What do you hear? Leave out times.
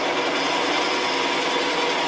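Milling machine spindle running a 3.5 mm end mill that is cutting a pocket into a 4140 steel cutter body: a steady machine whine with the noise of the cut.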